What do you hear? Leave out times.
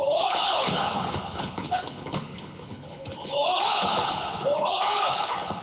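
Badminton rally in a large hall: rackets repeatedly striking the shuttlecock.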